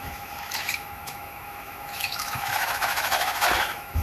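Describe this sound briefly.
Gold pan and classifier being worked under water in a tub of muddy water while panning paydirt: quiet dripping and small splashes.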